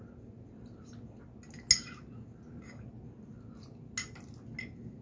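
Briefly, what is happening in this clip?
Metal spoon clinking against a ceramic coffee mug.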